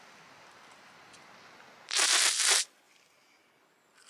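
Biting into a bread roll: one short crunchy burst about two seconds in, over a faint steady hiss. Near the end, the scrubbing of a toothbrush on teeth begins.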